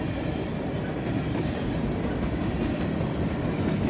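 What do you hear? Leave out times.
Freight cars of a manifest train rolling past at close range: the steady rumble and rattle of steel wheels running on the rails.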